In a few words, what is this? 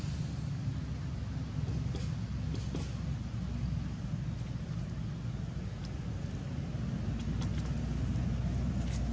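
background noise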